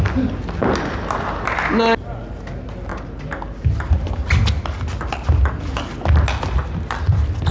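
Table tennis ball clicking off bats and table in a rally, with low thuds mixed in. The sound drops away abruptly a little over one and a half seconds in, and the clicks start again about three and a half seconds in.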